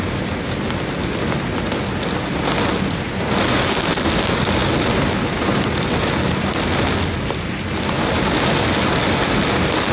Sound effects > Natural elements and explosions
This is an interior recording made by a window of a rainstorm with occasional thunder.